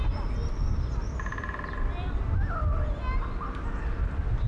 Maribor, Mestni park - afternoon ambience
place revisited, warm spring afternoon, a bit of wind...
(Sony PCM D50, Primo EM172)
Maribor, Slovenia